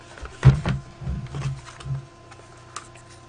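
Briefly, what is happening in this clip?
Cardboard packaging and small accessories being handled.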